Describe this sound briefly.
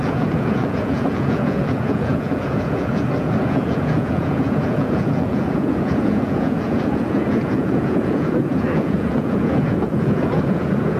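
Steam-hauled train of vintage carriages running along the line, heard from an open carriage end balcony: a steady rumble of wheels on rail with the locomotive working ahead.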